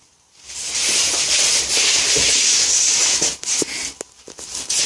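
Rustling and scuffling, then a run of light taps and footsteps on a wooden floor as people and a small dog move about.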